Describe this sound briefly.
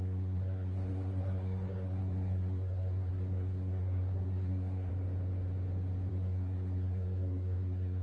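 Light aircraft's piston engine and propeller droning steadily in cruise, heard from inside the cabin: a loud, even low hum with a few fainter higher tones above it.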